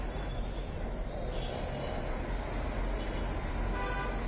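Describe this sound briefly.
Steady low rumble of a city bus engine and road noise, heard from inside the moving bus.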